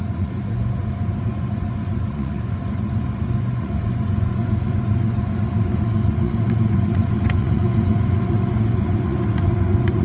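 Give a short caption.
CP ES44AC diesel-electric locomotive leading a grain train toward the listener: its GE GEVO twelve-cylinder diesel makes a steady drone with several steady tones, growing louder as it draws closer.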